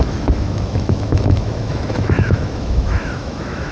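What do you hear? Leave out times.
Steady hiss of wind and falling snow.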